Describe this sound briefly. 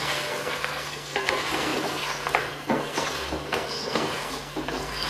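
Wooden spoon stirring and scraping chunks of fried potato and mutton through a thick curry in a stainless steel pot, with repeated knocks of the spoon against the pot and the masala sizzling as it fries.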